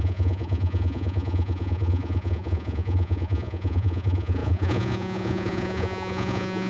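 ATV engine cutting in abruptly and running with an uneven, chugging idle, then revving up sharply a little past halfway and holding high revs, its pitch creeping slowly higher.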